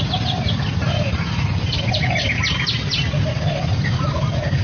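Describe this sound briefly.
Birds calling outdoors.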